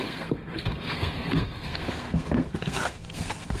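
Scissors cutting the packing tape on a cardboard shipping box, then the cardboard flaps being pulled open, with rustling and three sharp knocks about a second apart.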